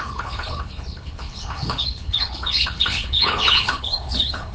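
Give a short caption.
Woodpecker hammering on a tree in several short, rapid runs of knocks.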